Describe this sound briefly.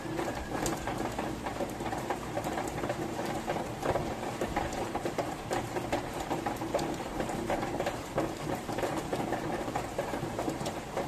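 Steady rain falling, a dense, even pattering of drops with no thunder.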